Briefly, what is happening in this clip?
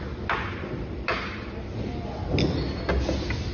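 Irregular clicks, taps and knocks of a hand screwdriver and loose screws against a treadmill's plastic housing as the back-cover screws are taken out, over a low steady background rumble.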